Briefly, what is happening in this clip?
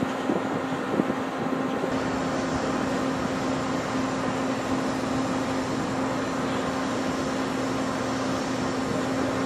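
Jet engine noise from a Ryanair Boeing 737 at takeoff thrust as it rolls and climbs away. It is an even rushing noise over a constant low hum, with a few short clicks.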